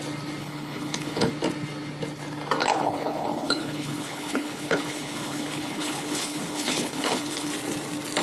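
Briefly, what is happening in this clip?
Wooden spatula stirring and scraping through a thick tomato and onion sauce in a stone-coated pan, with light sizzling underneath. Scattered clicks of the spatula against the pan.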